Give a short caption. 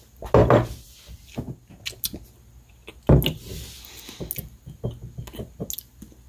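Glass mason jars knocking and being set down on a countertop, with sips and swallows of juice and water between.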